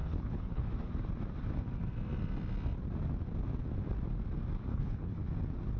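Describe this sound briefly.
Honda VFR 800's 90° V-four engine accelerating through the gears.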